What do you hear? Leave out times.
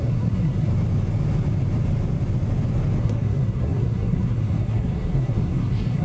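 Airliner cabin noise: a loud, steady low rumble of the jet engines and airflow, with faint voices in the cabin at times.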